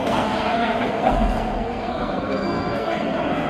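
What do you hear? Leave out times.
Voices talking in a large, echoing sports hall, with a few sharp knocks scattered through.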